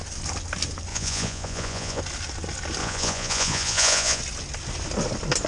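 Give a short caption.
Handling noise inside a pop-up hub ground blind being taken down: the fabric walls rustle and scattered knocks and clicks come from the poles and gear.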